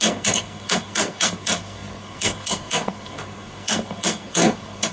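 Irregular sharp clicks, often in twos and threes, from a thin metal probe tapping on the transistors inside an early Roberts R200 transistor radio.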